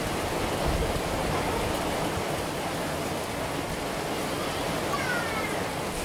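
Heavy rain pouring steadily onto trees, grass and a paved road: a dense, even hiss.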